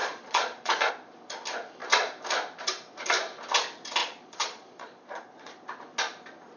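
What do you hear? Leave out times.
Hard plastic clicking and clattering as a cavapoo puppy noses and paws at a Kyjen plastic puzzle toy and its removable cups.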